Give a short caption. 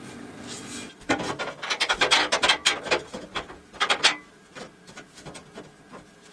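Steel fabrication sounds.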